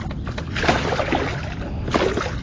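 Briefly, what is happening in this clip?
Water splashing at the side of a kayak as a caught crappie is handled over the water.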